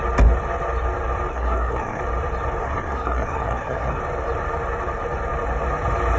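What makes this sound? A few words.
car engine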